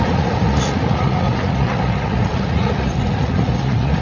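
Steady noise inside a car driving through shallow muddy floodwater: engine hum and tyres running through water on the road.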